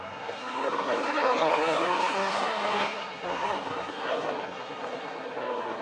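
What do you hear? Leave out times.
Pre-war racing car's engine accelerating hard up the hill.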